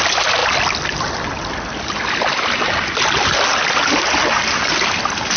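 Small waves lapping onto a shoreline of pebbles and shells, washing in and out in a few swells, with faint clicks of the stones.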